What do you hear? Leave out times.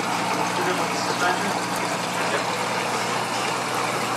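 Aquarium filters and pumps running: a steady trickle of water with a low electrical hum.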